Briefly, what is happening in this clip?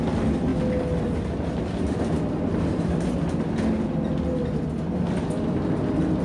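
Interior of a Volvo 7700 city bus under way: the Volvo D9C diesel engine and Voith automatic drivetrain running with a steady low hum and a whine that rises and falls in pitch as the bus speeds up and slows. Scattered short knocks and rattles come from the body and fittings over the road.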